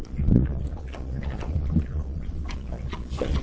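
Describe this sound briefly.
Wind rumbling on the microphone aboard a bass boat, with water lapping at the hull and scattered knocks on the deck.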